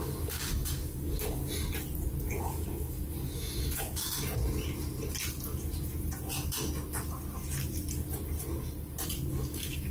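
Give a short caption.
A person chewing KFC fried chicken close to the microphone: wet mouth sounds with scattered sharp crackles and clicks.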